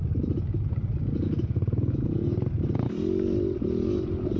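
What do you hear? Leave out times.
Dirt bike engine running while riding.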